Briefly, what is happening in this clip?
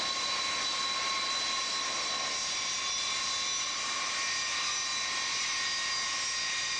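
Boeing 747-300 jet engines running at low taxi power: several steady high whines over a rushing hiss.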